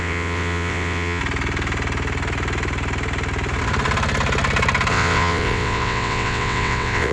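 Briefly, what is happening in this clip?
Single-cylinder diesel engine of a walk-behind tractor catching and running, its exhaust blowing into a beer can wired over the muffler outlet to change the exhaust note. The engine is revved up and back down a few times.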